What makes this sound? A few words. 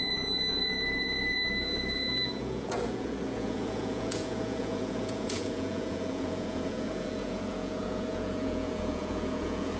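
inverter buzzer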